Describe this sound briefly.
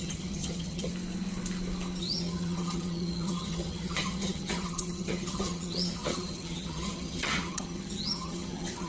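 Pomeranian dogs eating rice from steel bowls: faint scattered clicks and smacks of chewing and licking, over a steady low hum.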